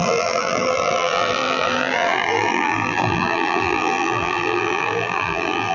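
JCB 3DX backhoe loader's diesel engine running under load as the machine works and backs across a field. The engine note rises about two seconds in and then holds steady.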